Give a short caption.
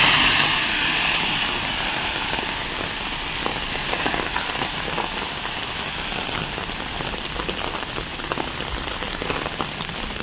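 Rain falling on a city street: a steady hiss with the patter of drops.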